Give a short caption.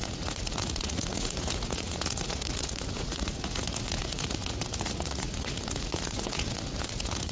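Wood fire crackling, with frequent irregular sharp pops and snaps over a steady low rumble and hiss.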